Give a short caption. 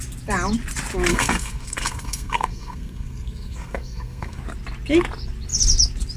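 A few brief, quiet vocal sounds and scattered soft clicks and taps.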